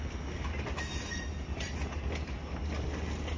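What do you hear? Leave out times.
Passenger coaches rolling past on the track. Their wheels clatter over the rail joints, with a steady low rumble and a few brief thin squeals from the wheels.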